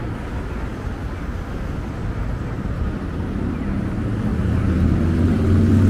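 Street traffic noise with a motor vehicle's engine running: a low hum that grows louder over the last couple of seconds as the vehicle comes closer.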